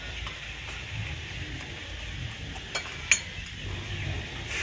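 Light clinks of metal tableware, a spoon and a small steel bowl on a table, with two sharp clicks about three seconds in, over steady background noise.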